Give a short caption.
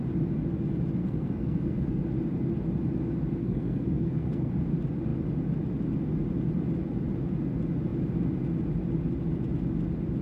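Steady cabin noise of a Boeing 737-700 airliner: an even, low roar of the jet engines and rushing air heard from inside the cabin, with no change in pitch or level.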